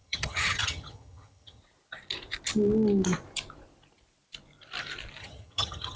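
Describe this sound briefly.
Close-miked eating sounds of roti canai with curry eaten by hand: wet mouth clicks, lip smacks and chewing, with finger-licking.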